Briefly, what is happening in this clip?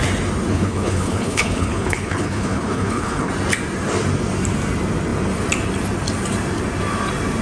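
Metal spoon and chopsticks clicking now and then against a disposable bowl of soup, with a couple of duller thumps, over a steady low background rumble.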